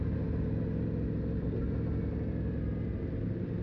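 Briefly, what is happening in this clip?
Yamaha MT-10's crossplane inline-four engine running steadily at a cruising throttle, heard close up from the rider's seat.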